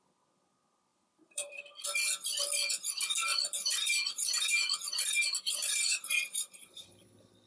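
Metal wire whisk beating thin batter in a glass mixing bowl: fast, continuous clinking of the wires against the glass. It starts about one and a half seconds in and stops about five seconds later.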